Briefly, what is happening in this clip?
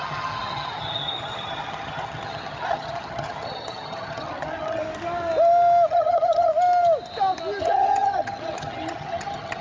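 Volleyballs being hit and bouncing on the courts of a busy, echoing sports hall, over steady crowd chatter, with short high whistle blasts.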